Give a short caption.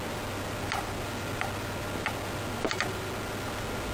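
A few scattered light clicks and taps.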